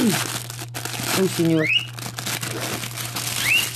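Clear plastic bags crinkling and crackling as the plastic storage boxes inside them are handled, with a few brief vocal sounds in between.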